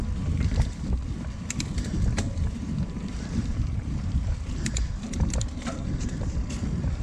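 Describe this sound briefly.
Mountain bike ridden along dirt singletrack, heard from a camera on the bike or rider: wind rumbling on the microphone over the tyres rolling on the trail, with scattered clicks and rattles from the bike over roots and bumps.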